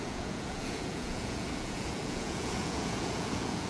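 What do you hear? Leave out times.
Steady wash of ocean surf breaking on a sandy beach, with a low rumble underneath.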